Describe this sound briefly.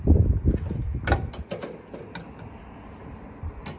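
Metal hand tools clinking and clicking as bolts on a car's rear shock absorber mounts are worked, some knocks ringing briefly.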